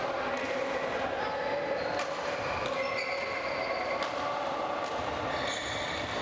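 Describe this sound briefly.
Sports-hall sound of court shoes squeaking on a wooden floor: many short squeals at different pitches, overlapping one after another, with scattered sharp clicks of shuttlecocks being hit.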